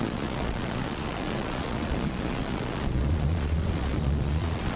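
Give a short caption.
Heavy rain falling steadily.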